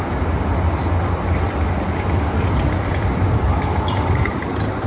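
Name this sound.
ambient noise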